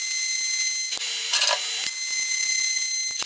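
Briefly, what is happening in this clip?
Pulse MIG welding on steel plate: a steady, high buzzing arc, laid down in a string of short weld runs that each start and stop with a sharp crackle.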